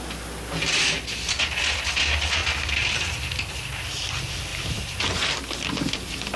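Paper rustling and light knocks as papers and small objects are handled at a desk, in short irregular bursts over a low steady hum.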